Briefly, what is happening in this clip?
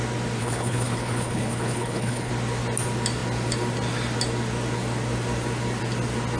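Steady low electrical hum of room tone, with a few faint small clicks from hand-wrapping a wire-cored Foxy Brush onto a hook held in a fly-tying vise.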